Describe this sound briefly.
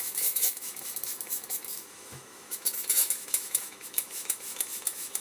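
Trigger sprayer of K&N air filter cleaner being pumped repeatedly onto a cotton air filter in a ceramic sink.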